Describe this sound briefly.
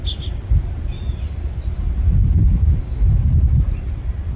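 A few short, high chirps from small songbirds at a feeder.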